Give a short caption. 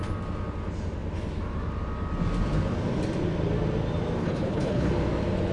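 Cummins ISM inline-six diesel and Allison B500R automatic transmission of a 2000 Neoplan AN440 transit bus, heard from inside the passenger cabin with a deep, bassy engine note.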